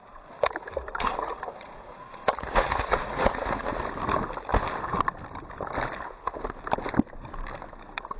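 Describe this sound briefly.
Breaking surf washing over a camera held at water level.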